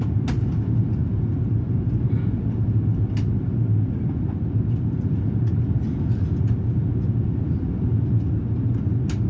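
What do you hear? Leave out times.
Steady low rumble of an Airbus A350-900's cabin in descent, airflow and engines.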